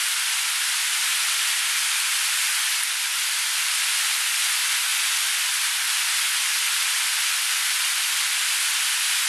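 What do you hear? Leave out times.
Waterfall rushing: a steady, even hiss of falling water, all in the high end with no low rumble.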